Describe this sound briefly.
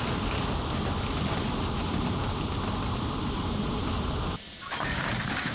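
Giant blender's spinning steel blades smashing up three ordinary blenders. A dense, continuous clatter of steel and plastic pieces hits the polycarbonate jar over the running drive.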